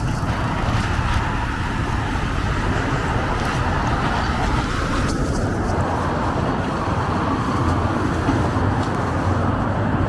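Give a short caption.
City street ambience.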